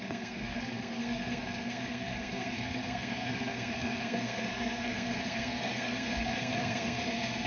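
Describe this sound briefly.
Small electric motors spinning the two proprotors of a 1/48 scale Hobby Boss V-22 Osprey model: a steady whir that grows steadily louder as the rotors speed up.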